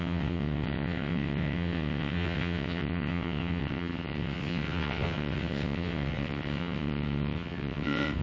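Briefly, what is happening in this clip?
Steady engine hum and road noise inside a moving car.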